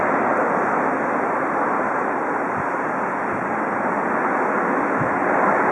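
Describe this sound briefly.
Wind buffeting an outdoor microphone over a steady rush of noise.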